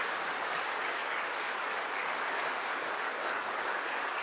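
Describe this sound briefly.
Church congregation applauding steadily, many hands clapping together.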